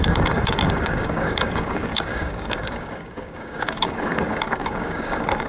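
Mountain bike rolling over a rough dirt trail: irregular sharp clicks and rattles over a steady rolling noise.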